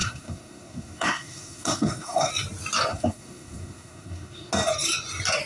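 A metal spatula stirring chicken pieces and spice masala in a metal karahi, knocking and scraping against the pan in irregular sharp clinks, with a quieter pause a little past the middle.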